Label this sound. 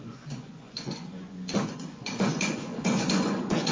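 baby bouncer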